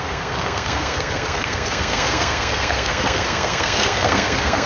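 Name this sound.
ocean waves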